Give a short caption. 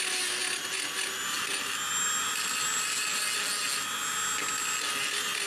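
High-speed hand-held rotary tool running with a steady high whine while a small abrasive bit grinds the edge of a hole in a metal block.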